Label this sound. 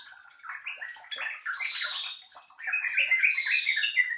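bulbul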